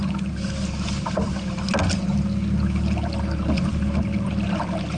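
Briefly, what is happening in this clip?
Water lapping against a plastic kayak hull, with small clicks and knocks of fishing tackle being handled.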